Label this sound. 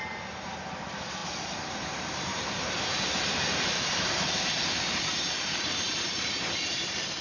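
freight train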